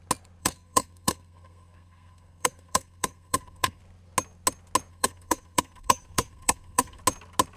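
A hammer tapping a metal sap spout into a tap hole drilled in a birch tree, each blow a sharp metallic knock with a short ring. About three blows a second: five, a pause of over a second, then a steady run of blows until near the end.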